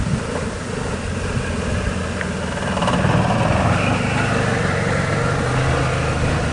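Renault Mégane estate car's engine running at low revs as the car rolls slowly along a dirt track, a steady low hum that swells a little about halfway through as the car comes close.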